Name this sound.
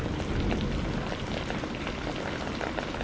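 rain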